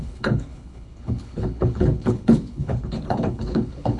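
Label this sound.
plumbing fittings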